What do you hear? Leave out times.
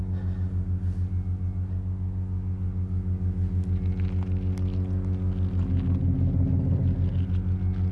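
Knife chopping on a cutting board.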